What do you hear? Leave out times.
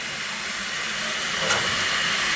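Live steam locomotive, Texas State Railroad's 1917 Baldwin 2-8-2 Mikado #30, venting steam.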